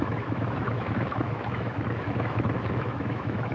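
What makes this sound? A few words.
motorboat engine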